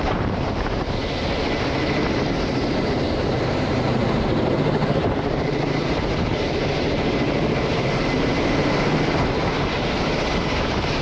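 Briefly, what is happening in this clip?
Kamov Ka-32 coaxial-rotor helicopter flying overhead with a sling line hanging beneath it: steady, loud rotor and turbine engine noise with a fast, even beat from the blades.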